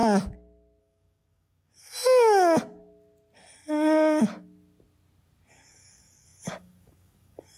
dog crying
animal, dog, whimper, whine, yelp